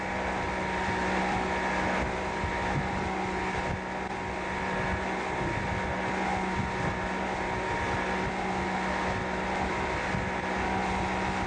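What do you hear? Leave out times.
Motorboat engine running steadily at speed while towing a tube, a constant drone with a noisy rush over it.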